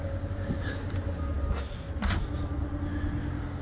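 Electric power-liftgate motor humming steadily as the gate closes, then a single loud thump a little past two seconds in as it latches, followed by a lower steady hum.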